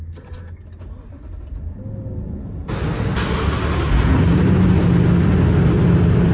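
Lexus LX570's 5.7-litre V8 starting up and running smoothly. Quiet for the first three seconds, then the engine sound comes in, grows louder about a second later, holds steady, and drops off near the end.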